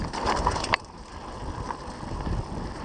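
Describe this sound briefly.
Mountain bike ridden fast down a dirt singletrack: wind noise buffeting the microphone over the hum of knobbly tyres on dirt, with the bike rattling and knocking over bumps and roots.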